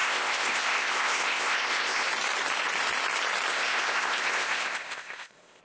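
Audience applause, even and sustained, that ends abruptly about five seconds in.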